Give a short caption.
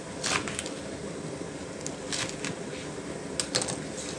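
Kitchen knife slicing melinjo leaves on a wooden cutting board: a handful of irregular knocks of the blade against the board, with leaves rustling, over a steady low background hum.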